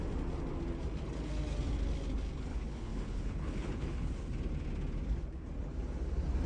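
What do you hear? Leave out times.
Bristol RE bus's rear-mounted six-cylinder diesel engine, heard from inside the saloon while the bus is driven hard.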